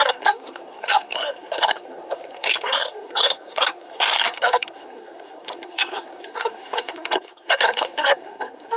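Hand work among the hoses and fittings around the intake manifold: an irregular run of clicks, rattles and short squeaks as rubber hoses and plastic parts are gripped, wiggled and pulled.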